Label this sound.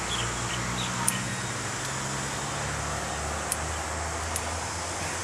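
hum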